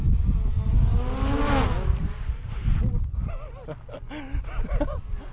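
A DJI quadcopter drone flies close past overhead about a second in, its propeller whine rising and then falling in pitch over a steady low rumble. A man then laughs.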